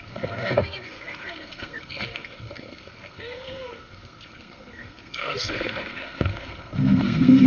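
Raft paddles dipping and water moving on a river, with faint voices in the background. About six and a half seconds in, a much louder, closer sound of paddling and water begins.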